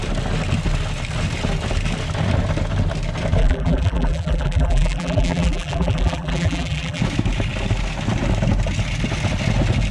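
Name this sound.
concrete pump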